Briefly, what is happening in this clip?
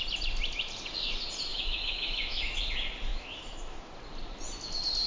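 Songbirds singing, a continuous chorus of overlapping phrases made of quick high trills and notes.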